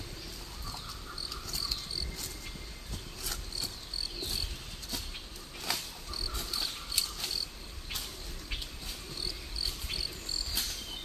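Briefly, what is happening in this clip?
Tropical forest ambience: insects and birds calling, first a run of short falling chirps, later a quick pulsing high call.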